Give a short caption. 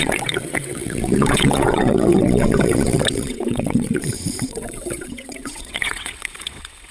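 Underwater scuba breathing.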